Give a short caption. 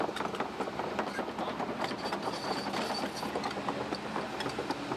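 Large Kobelco crawler excavator's diesel engine running under load as the boom and bucket move, with scattered metallic clanks.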